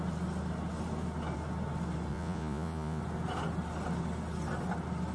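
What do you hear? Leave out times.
Tata Hitachi ZAXIS 220 crawler excavator working: its diesel engine runs steadily under load with a whine from the hydraulics that comes and goes as the boom and bucket move, and a few knocks of the bucket against rock.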